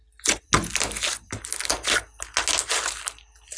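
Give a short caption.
Hands squeezing, stretching and kneading a large lump of glossy slime: irregular sticky squelches and crackling pops, coming in clusters with short pauses between them.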